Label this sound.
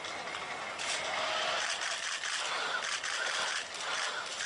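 robot motors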